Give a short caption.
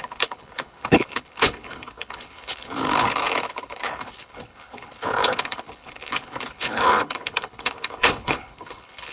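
Plastic centre-dash bezel of a 2003 Ford Mustang being pried off by hand: scraping and creaking of plastic, with sharp snaps as its plastic retaining clips pop free, three of them loud.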